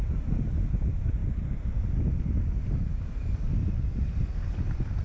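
Wind buffeting a helmet camera's microphone as a mountain bike rolls downhill at speed, a loud low rumble with faint ticks from the tyres on the path near the end.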